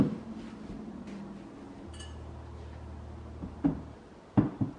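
Ceramic decor and a book being set down on wooden floating shelves: a knock at the start, a brief clink a couple of seconds in, then a quick run of four or five knocks and clinks near the end as a small ceramic bowl is placed.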